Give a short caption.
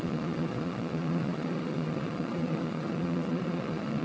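Steady cabin noise inside an Airbus A320 in flight after take-off: the even drone of the engines and rushing airflow, with a faint steady hum, unchanging throughout.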